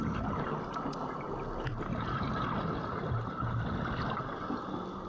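Underwater water noise on a seabed dive: a steady rush with gurgling, and one sharp click about one and a half seconds in.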